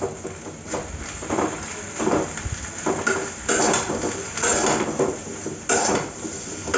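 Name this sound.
spatula and pan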